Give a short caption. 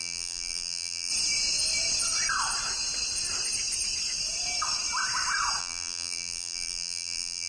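Grassland ambience.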